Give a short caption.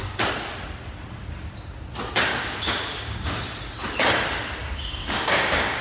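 Squash rally.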